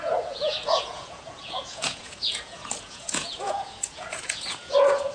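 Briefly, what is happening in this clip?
Hand pruning shears snipping through peach branches.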